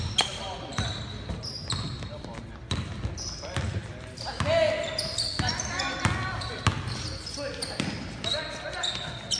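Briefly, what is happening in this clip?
Basketball game in a large gym: a basketball bouncing on the hardwood court, sneakers squeaking and players' and spectators' voices echoing.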